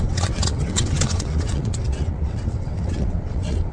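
Tortilla chips being chewed: a quick run of sharp crunches in the first second or so, then softer, scattered crunching, over a steady low rumble.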